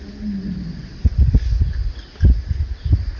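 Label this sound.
tiger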